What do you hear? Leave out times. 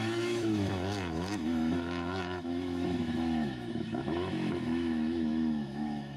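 Steyr-Puch 650T rally car's air-cooled flat-twin engine at full throttle.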